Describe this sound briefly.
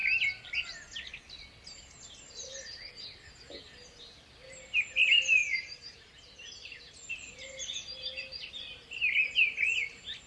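Bird singing.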